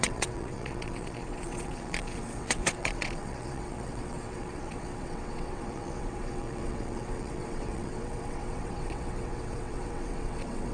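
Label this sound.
trash compactor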